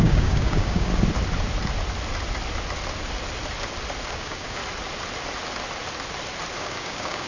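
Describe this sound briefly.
Steady heavy rain with two loud thunderclaps.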